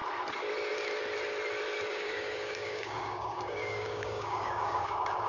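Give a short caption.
Huina RC dump truck driving through mud.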